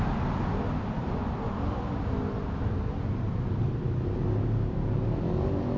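Street traffic: vehicle engines running steadily, a continuous low rumble with faint engine tones.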